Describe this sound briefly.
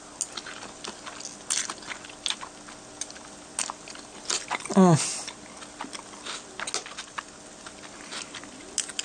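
Close-up chewing of pickle-flavoured ramen noodles with shredded carrot.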